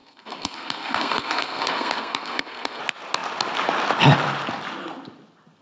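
Audience applauding, with one close clapper's sharp claps standing out at about four a second. There is a brief louder thump about four seconds in, and the applause dies away shortly after five seconds.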